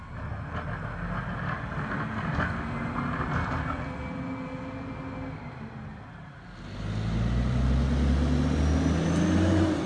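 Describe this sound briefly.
Diesel engine of a 2002 Freightliner FL112 rear-loader garbage truck with a McNeilus body pulling away and driving past close by.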